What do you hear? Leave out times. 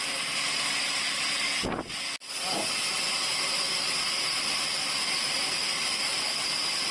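Large vertical band saw cutting lengthwise through a thick pine beam: a steady, even hiss of the blade in the wood.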